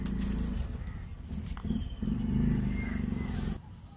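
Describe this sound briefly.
Outdoor ambience: a low rumbling noise with scattered clicks, and birds chirping with short calls that fall in pitch.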